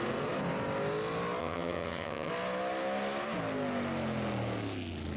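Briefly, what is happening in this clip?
A drag racing car's engine under full throttle down the strip.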